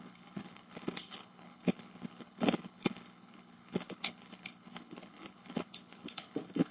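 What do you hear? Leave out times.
Small metallic clicks and taps of a Smith & Wesson Model 500 revolver's hammer and lockwork being worked out of the frame by hand.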